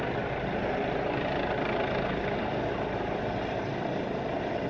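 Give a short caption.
Helicopter coming in to land close by.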